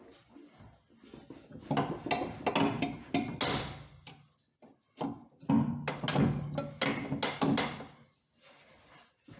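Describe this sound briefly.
Metal clinks and knocks of a steel bolt being worked through a Fiat Panda's rear suspension arm and its mounting bracket. The knocks are irregular.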